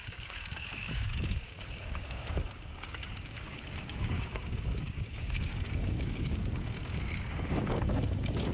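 Mountain bike riding fast down a dry dirt and gravel trail: wind buffeting the microphone over tyres rolling on loose dirt, with frequent clicks and rattles of the bike over rough ground, louder in the second half.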